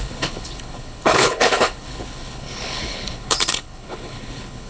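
Short cut pieces of thin brass rod clinking as they are handled and set down on a cutting mat. There are two quick clusters of light metallic clicks, about a second in and again near the middle, the second ending in a brief high ring.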